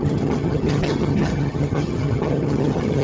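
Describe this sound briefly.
Passenger coach of an Indian Railways express running over the rails, heard at an open coach door: a steady low rumble with a run of uneven wheel clacks over rail joints and points.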